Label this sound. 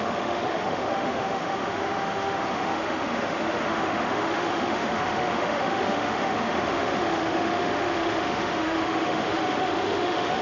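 truck engine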